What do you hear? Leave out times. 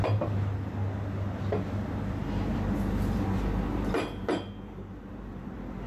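Ceramic cups and saucers clinking a few times as they are handled and set down on a counter.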